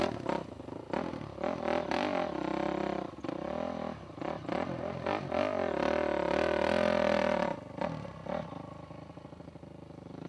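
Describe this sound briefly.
Off-road dirt bike engine revving hard in rising and falling bursts.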